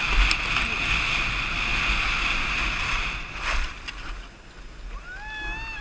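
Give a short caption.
Skis sliding and scraping over packed snow, a steady hiss with a few bumps.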